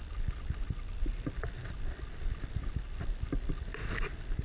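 Low wind rumble on the microphone with scattered light clicks and knocks.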